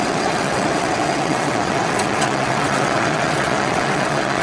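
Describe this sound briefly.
BMW 325i Convertible's folding steel hard top retracting after a single button press: its mechanism runs with a steady whirr.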